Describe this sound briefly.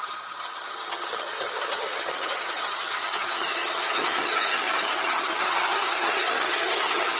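OO gauge model train running on the layout: a steady whirring rail noise that swells and fades as it goes by.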